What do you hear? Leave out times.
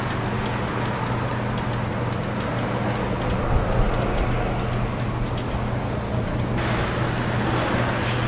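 Steady hiss and low hum of a hot flat-top griddle with toast cooking on it, with faint sizzling.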